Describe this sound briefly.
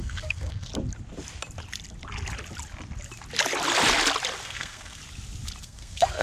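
Kayak on the water.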